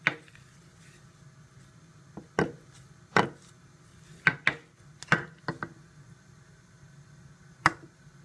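A spoon knocking and scraping against a baking dish while turning sliced carrots: a series of sharp, irregular knocks, the last a single clear tap near the end.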